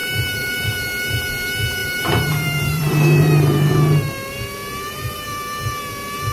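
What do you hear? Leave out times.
Hoover front-loading washing machine tumbling a soaked carpet.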